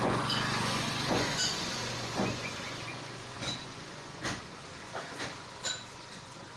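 A motor vehicle's engine hum with traffic noise, fading away over the first three seconds, with scattered short clicks throughout.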